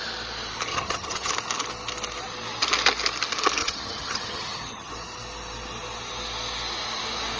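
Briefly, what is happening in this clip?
Upright bagless vacuum cleaner running steadily as its floor head is pushed over grass and bare dirt, its motor whine holding an even pitch.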